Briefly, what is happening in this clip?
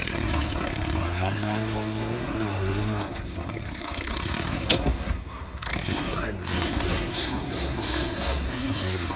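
Jeep Cherokee XJ engine working at low speed and changing pitch as the lifted Jeep crawls over rocks.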